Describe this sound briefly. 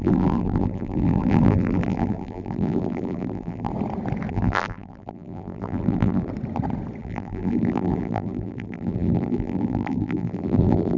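Muffled underwater water noise picked up by a camera held below the surface: irregular low gurgling and bubbling as the swimmer moves.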